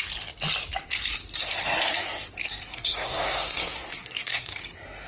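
Small die-cast toy cars clicking and clattering against each other in a child's hands, a quick run of light knocks that thins out near the end.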